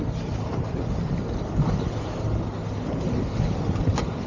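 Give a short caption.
Wind rumbling on the microphone over the steady low hum of a boat's motor.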